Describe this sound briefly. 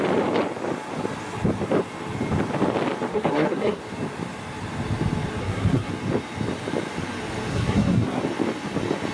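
Train of historic passenger coaches rolling slowly past behind a DR class 243 electric locomotive, the wheels clattering on the rails.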